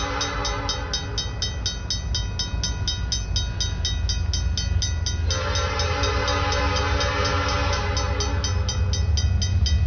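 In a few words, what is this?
train horn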